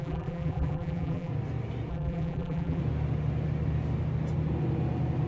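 Scania K360 coach's rear-mounted DC13 diesel engine running, heard from inside the passenger cabin: a steady low drone that rises slightly in pitch about halfway through.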